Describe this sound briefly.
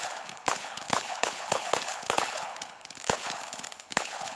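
Fireworks going off: dense, rapid crackling and popping with sharp bangs over a hiss.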